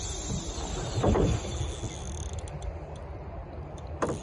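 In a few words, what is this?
fly reel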